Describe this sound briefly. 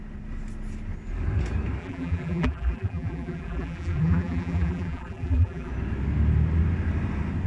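Volvo FH 540 truck's 13-litre straight-six diesel, heard inside the cab.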